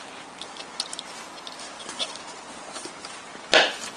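Light scattered clicks and taps of a capacitor lead being worked into a plastic solderless breadboard with fingers and needle-nose pliers, then one sharp click near the end.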